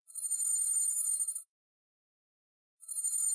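A telephone ringing twice: two high, rapidly trilling rings, each lasting well over a second, with a silent pause of about the same length between them.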